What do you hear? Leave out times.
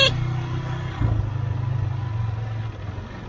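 Motorcycle engine running on the ride.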